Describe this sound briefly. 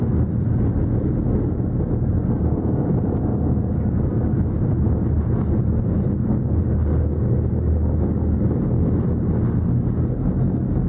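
Leopard 2 tank's V12 diesel engine and running gear, heard from aboard the moving tank as a loud, steady low drone.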